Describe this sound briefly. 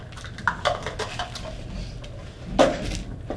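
A spatula folding chocolate chips into thick cookie dough in a large plastic mixing bowl: soft scrapes and light clicks.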